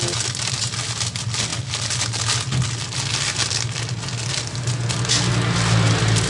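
Thin clear plastic bag crinkling and rustling as it is handled and filled with crisp cookies, in irregular crackles.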